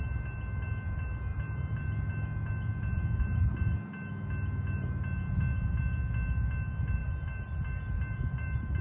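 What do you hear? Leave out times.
Railway level crossing warning bells ringing steadily as the boom gates come down.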